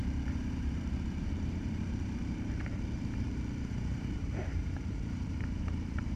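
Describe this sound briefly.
Motorcycle engine running steadily at low cruising speed, heard from the rider's own bike, with wind rumble on the microphone.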